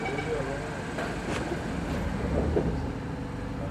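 Doors of an SMRT C151A Kawasaki train closing at a station stop: a steady high warning tone stops about half a second in, then the doors slide shut, with voices in the background.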